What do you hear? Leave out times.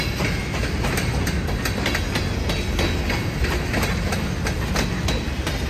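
Freight train rolling steadily past, its cars' wheels clacking over the rail joints in an irregular run of clicks over a continuous rumble.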